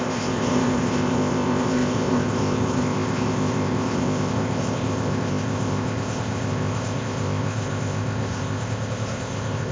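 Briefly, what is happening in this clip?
Metal lathe turning a 50cc two-stroke four-wheeler cylinder head.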